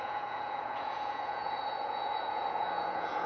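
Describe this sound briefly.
Model diesel locomotives running on a model railroad layout.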